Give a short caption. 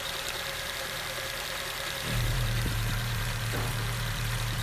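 Nissan SR20DE 2.0-litre twin-cam 16-valve four-cylinder engine idling steadily with the bonnet open.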